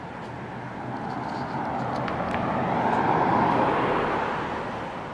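A pickup truck driving past on the street: its tyre and engine noise swells to a peak about three seconds in, then fades away.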